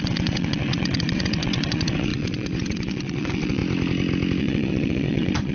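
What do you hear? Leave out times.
Chainsaw engine idling steadily.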